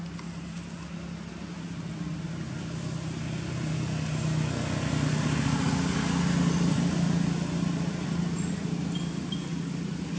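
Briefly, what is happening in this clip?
A motor vehicle engine passing by.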